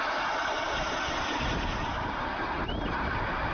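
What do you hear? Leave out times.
Ice auger boring a hole through lake ice.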